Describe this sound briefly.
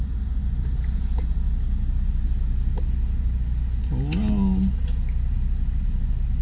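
Steady low rumble of a moving vehicle.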